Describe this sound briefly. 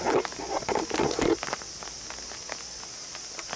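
Footsteps of a person walking, a string of short steps over a steady high hiss.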